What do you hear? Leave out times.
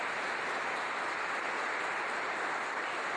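A church congregation applauding.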